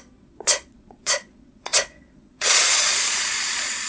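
A woman's voice making four crisp "t" sounds about two-thirds of a second apart, then a held "s" hiss of about a second and a half that stops just before the end. This is /s/ being shaped from /t/, the t-t-t sound exploded into a long s.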